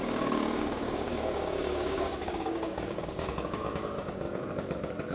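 A small engine running, its pitch rising and falling.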